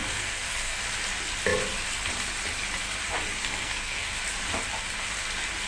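Cabbage, zucchini and red bell peppers sizzling in a stainless steel frying pan as they are stirred with a wooden spatula, a steady hiss with a few knocks of the spatula against the pan.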